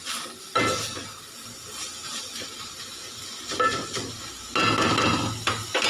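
Wooden spatula stirring a flat-bean curry in a metal pot, scraping and knocking against the pot's side with a short metallic ring on each knock: single strokes at first, then a quick run of knocks near the end. A faint frying sizzle lies between the strokes.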